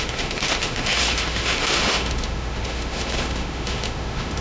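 Paper wrapper of a sterile glove pack being opened and unfolded, crinkling and rustling. There is a sharp click at the start, the crinkling is busiest in the first two seconds, and lighter handling noise follows.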